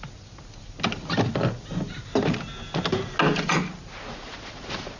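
Wooden door being shut: a run of knocks and clicks starting about a second in, with the two loudest thuds about three and a half seconds in.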